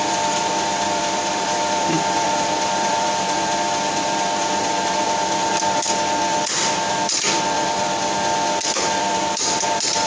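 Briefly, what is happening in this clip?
Steady machine hum in a lathe workshop.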